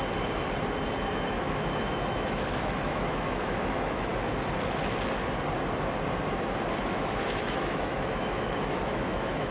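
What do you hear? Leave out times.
Steady engine drone of a boat underway, with water rushing and wind on the microphone.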